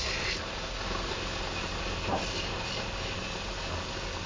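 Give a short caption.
Wood lathe running steadily while a hand-held turning chisel scrapes and cuts a spinning wooden charpai leg, with a few sharp knocks.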